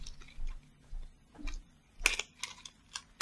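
Small white cardboard box and its packaging being handled and opened: irregular crinkles and clicks, with soft low bumps.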